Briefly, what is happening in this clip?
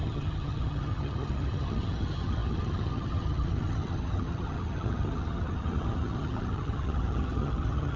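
The diesel engine of a 2002 John Deere 9320 4WD tractor running steadily.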